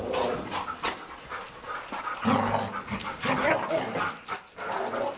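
Dogs whining, yipping and barking at intervals, with a louder call about two seconds in.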